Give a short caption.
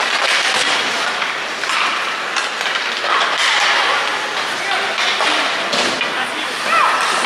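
Ice hockey game sounds in a rink: indistinct voices of players and spectators with many short sharp clacks and knocks of sticks, puck and skates on the ice.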